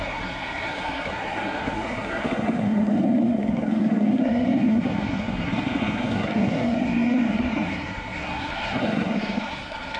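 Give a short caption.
2001 Kawasaki KDX220's two-stroke single-cylinder engine running under changing throttle while riding.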